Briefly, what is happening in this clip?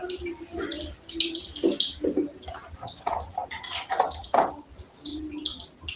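Grated coconut squeezed by hand in water to press out coconut milk: irregular wet squishing with drips and small splashes into the basin and pot.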